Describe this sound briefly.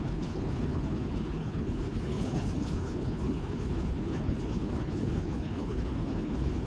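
LA Metro E Line light-rail train running at speed, heard from inside the car: a steady, unbroken low rumble of wheels on rails and traction motors.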